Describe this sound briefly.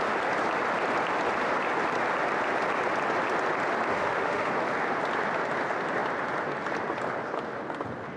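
A large audience applauding steadily.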